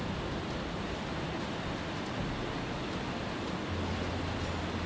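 River rapids: water rushing steadily over boulders in whitewater, a loud, even wash of noise.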